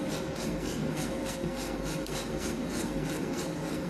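Metal palette knife scraping and scooping sculpture paste off the work surface: a run of short scrapes, about three or four a second.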